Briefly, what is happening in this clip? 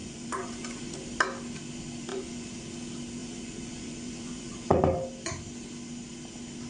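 Metal spoon scraping and clinking against a stainless steel mixing bowl while cake batter is poured out into a metal cake pan.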